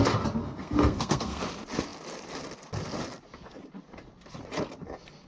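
Tools and gear clattering and knocking as they are handled in the back of a van: a dense clatter for the first three seconds or so, then a few scattered knocks.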